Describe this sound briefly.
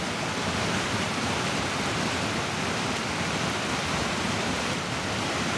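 A fast mountain creek rushing as whitewater over boulders in a rocky gorge: a loud, steady roar of water.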